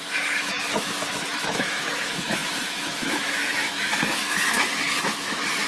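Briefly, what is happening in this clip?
Car-wash vacuum running steadily with a faint low hum, its nozzle drawn over a car's floor mat, grit clicking and rattling as it is sucked up the hose.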